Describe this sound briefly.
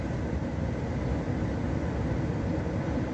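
Steady engine and tyre noise inside a vehicle cruising on a motorway, a low rumble that holds even throughout.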